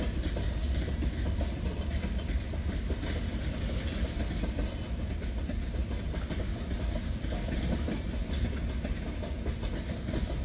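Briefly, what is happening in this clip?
Norfolk Southern manifest freight train's cars, mostly tank cars, rolling past close by: a steady loud rumble of steel wheels on the rails.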